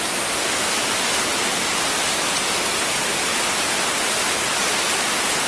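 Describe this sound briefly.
Whitewater rapids rushing steadily: a constant, loud, even hiss of fast water that holds the same level throughout.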